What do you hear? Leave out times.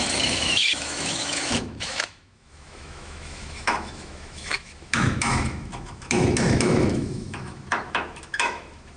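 Cordless drill boring out a seized, rusted hinge screw in a steel truck door. It runs in several loud bursts with quieter pauses between them, and rapid knocking runs through each burst.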